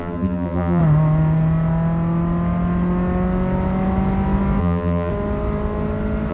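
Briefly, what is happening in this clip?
Honda Civic EG's B18 four-cylinder engine, breathing through a velocity-stack intake fed through the headlight opening, heard from inside the cabin under hard acceleration.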